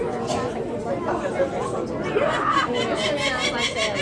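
Overlapping chatter of several people in a large room. Near the end, a rapid, evenly repeated high-pitched sound joins in.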